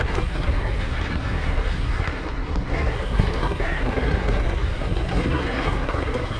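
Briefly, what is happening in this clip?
Wind buffeting the action camera's microphone as a mountain bike rides fast down a dirt trail, a steady low rumble, with tyre noise and occasional clattering knocks from the bike over bumps.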